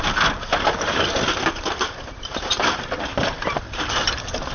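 A CRT television being broken apart for scrap: a loud crunch at the start, then a run of cracks and snaps of plastic and metal parts giving way.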